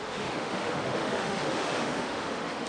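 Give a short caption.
Ocean surf washing over shoreline rocks.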